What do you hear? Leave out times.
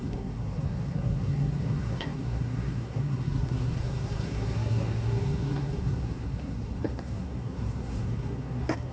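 Motor vehicles running past on the road.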